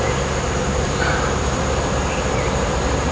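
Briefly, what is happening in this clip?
Insects droning steadily in a continuous high-pitched whine, over a low steady rumble.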